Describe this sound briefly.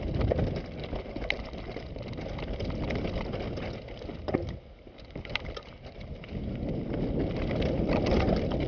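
Mountain bike ridden downhill on a leaf-strewn dirt trail.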